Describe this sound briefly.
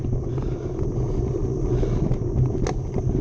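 Mountain bike ridden along a dirt race trail: a steady rumble of tyres and riding noise with frequent clicks and rattles from the bike over rough ground.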